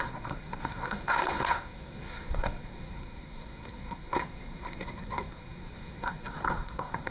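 Thin stainless-steel lock picks clinking lightly against each other and the mat as they are picked from a pile and slid onto an assembly post. The ticks come in a few short clusters, the loudest about one and a half seconds in.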